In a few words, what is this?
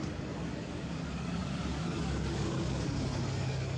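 vehicle engine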